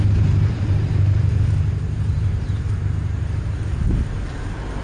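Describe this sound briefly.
Motor vehicle passing on a road.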